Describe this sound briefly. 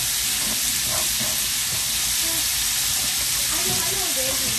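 Rice and vegetables frying in oil in a pan, sizzling steadily.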